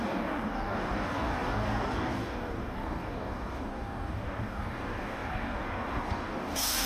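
Steady street and traffic noise with a low hum beside a streetcar waiting at its stop. Near the end a sudden loud, high, ringing signal sounds.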